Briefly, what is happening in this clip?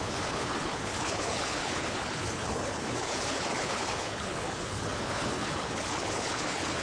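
Wind rushing over the microphone of a moving motorcycle.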